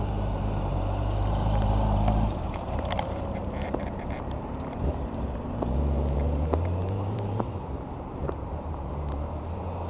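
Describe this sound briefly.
Kawasaki ZX11's inline-four engine as the motorcycle pulls away.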